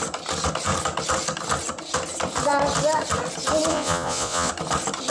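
Hasbro Fantastic Gymnastics toy's plastic lever-and-gear mechanism clattering in rapid, continuous clicks as its yellow button is pumped over and over to swing the gymnast figure around the bar.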